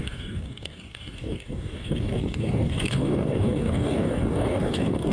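Mountain bike descending a rough dirt trail: tyres rumbling over the ground and the bike rattling, with wind buffeting the camera's microphone.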